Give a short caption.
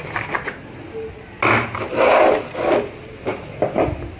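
Hands handling iPhone 12 Pro Max packaging: paper and cardboard rubbing and tapping in short irregular bursts.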